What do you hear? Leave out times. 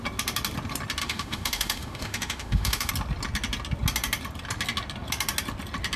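4000 kg hand winch (come-along cable puller) being cranked under load.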